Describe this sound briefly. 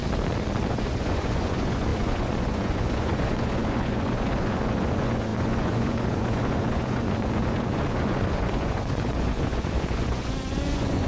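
3DR Solo quadcopter's electric motors and propellers running loudly close to the camera, a steady hum whose pitch shifts several times.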